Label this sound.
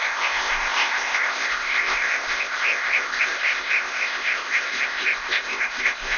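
applause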